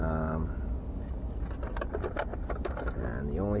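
Quick run of sharp clicks and light knocks from a plastic RC buggy body shell being handled and pressed down onto its chassis, about two to three and a half seconds in, between bits of speech.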